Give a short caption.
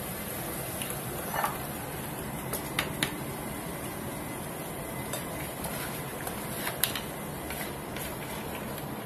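A spatula scraping and clinking against a wok as stir-fried vegetables are scooped out and served into a bowl: scattered scrapes and taps.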